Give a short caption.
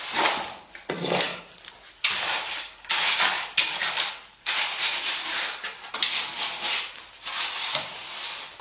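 Wet, gritty concrete being dumped and worked by hand in irregular bursts of scraping and rattling.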